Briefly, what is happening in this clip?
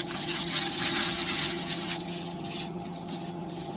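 A parked car's engine and air conditioner run with a steady hum.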